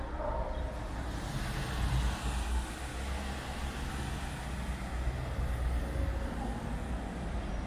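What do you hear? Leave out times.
Road traffic on a rain-wet street: passing cars and buses, tyres hissing on the wet asphalt over a low engine rumble.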